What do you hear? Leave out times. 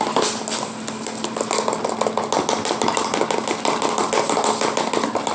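Slime mixture of glue and powder being stirred in a clear plastic tub.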